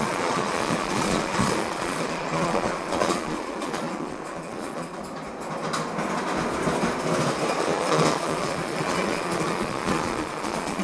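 Bowman 234 live-steam tinplate locomotive running steadily around a loop of tinplate track, its wheels rattling and clicking over the rails and joints.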